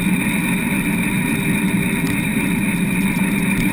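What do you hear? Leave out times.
Dry-land dog rig rolling fast over wet beach sand behind a four-dog team: a steady rumble and hum from its wheels and frame, unchanging throughout.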